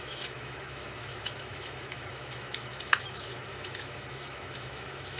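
Cardstock being handled: faint rustling and creasing of a folded paper piece as it is bent and pushed into a slot, with one sharp tick about halfway through, over a steady low hum.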